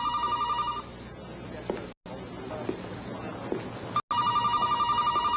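Corded desk telephone ringing with a rapid trill: one ring ends about half a second in, and a second ring of about two seconds starts about four seconds in.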